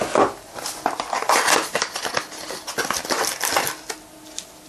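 Crinkling and rustling of a small cardboard box and its clear plastic packaging being handled and opened, in quick irregular crackles that stop about four seconds in.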